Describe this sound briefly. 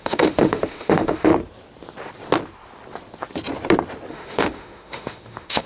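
Repeated hockey shots taken with an Easton Stealth RS composite stick: bursts of sharp cracks and clatter as the blade strikes the ice and puck.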